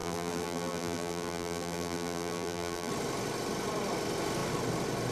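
Industrial sewing machines running steadily, stitching quilted fabric, with an even mechanical hum.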